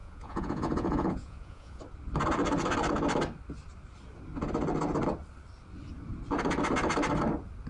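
Scratch card's coating being scratched off with a small yellow scratching tool. The scratching comes in strokes of about a second each, about every two seconds, with a new stroke starting near the end.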